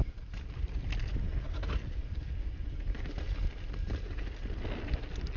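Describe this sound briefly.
Wind buffeting an action-camera microphone, with tyres crunching and the bike rattling as a mountain bike descends a dirt trail at speed.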